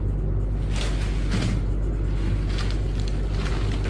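Cotton saree fabric rustling and brushing as it is handled and laid out on a wooden counter, in several short soft swishes, the loudest about one and a half seconds in, over a steady low hum.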